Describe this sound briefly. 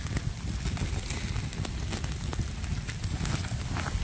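Small open wood campfire burning and crackling.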